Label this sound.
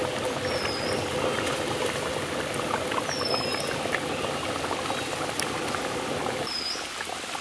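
simmering curry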